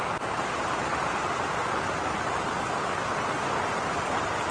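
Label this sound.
rain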